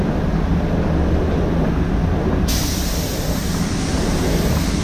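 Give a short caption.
Paint booth air-handling fans running with a steady low hum. Over it.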